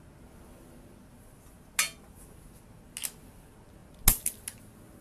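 Handling noise from an air die grinder that is not running: a short scrape, then a few sharp metallic clicks and clacks, the loudest about four seconds in.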